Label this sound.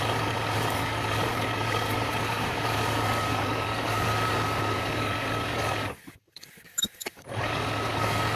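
metal lathe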